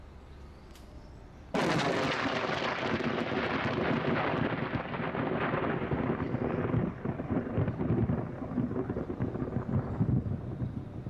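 Very close lightning strike: a short click, then under a second later a sudden, very loud crack of thunder that rolls into a loud, rumbling thunder lasting about eight seconds and easing near the end.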